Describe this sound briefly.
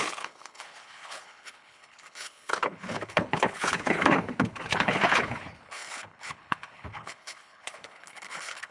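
Irregular rustling and crinkling of a cloth bag and plastic-wrapped food packets being handled and set down.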